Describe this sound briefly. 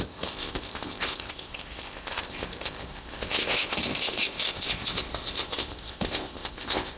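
Several ferrets chewing and crunching raw bone-in chicken wings and legs, making a steady run of small clicks and crackles. The chewing is busiest.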